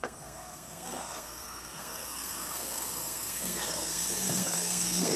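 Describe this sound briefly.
Brass HOn3 0-4-4T Forney model locomotive running on the track.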